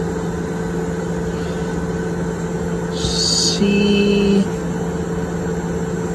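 Steady electrical and fan hum of a Longer LK1 3D printer at the start of a print. About three seconds in there is a short hiss, then a low steady whine lasting under a second.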